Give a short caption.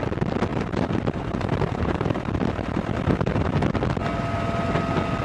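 Marine Corps H-1 helicopters (UH-1Y and AH-1Z) running in flight.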